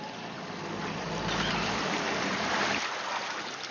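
Wind and sea-water noise on a small fishing boat over a low steady hum from the Suzuki outboard motor. The low rumble drops off abruptly about three seconds in.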